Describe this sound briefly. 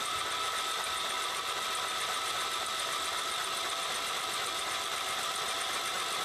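A motor running steadily at a constant speed, with a steady whine.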